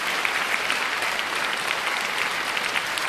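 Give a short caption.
Concert hall audience applauding steadily, a dense even clatter of many hands clapping.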